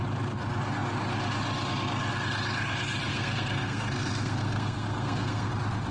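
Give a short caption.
Amtrak GE Genesis diesel locomotive pulling a passenger train, heard from above over steady road traffic and open-air noise.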